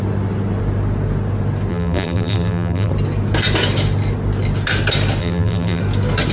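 A few light clicks and clinks, the loudest two in quick succession about four and a half seconds in, as a hand handles a white Ferris-wheel photo frame ornament, over a steady low hum.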